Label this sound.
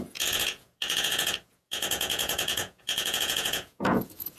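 C-clamp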